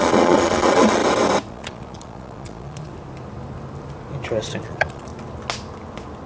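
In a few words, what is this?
radio static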